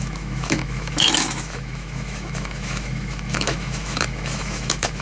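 A few sharp clicks and rustles of a leather jacket and a small hand tool being handled on a sewing-machine table, the loudest about a second in, over a steady low hum.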